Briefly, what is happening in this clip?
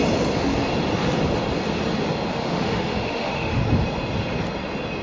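A freight train hauled by two EF64 electric locomotives and made up of empty oil tank wagons passes at speed.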